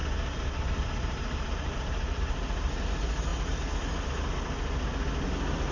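Steady traffic noise heard from inside a stopped car's cabin: cross traffic driving through the intersection, with a constant low rumble.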